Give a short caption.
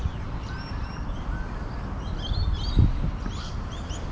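Birds chattering: many short, falling chirps overlapping almost throughout, over a steady low rumble of wind on the microphone.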